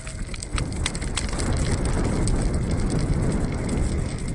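Mountain bike rolling fast over grass and gravel, its knobby tyres crunching and the bike rattling with many sharp clicks, under heavy wind rumble on the camera microphone. The noise gets louder about a second in.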